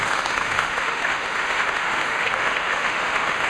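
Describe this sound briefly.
Audience applauding.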